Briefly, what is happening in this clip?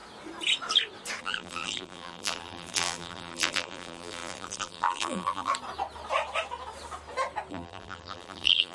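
A flock of caged budgerigars and lovebirds chirping and chattering in short, scattered calls.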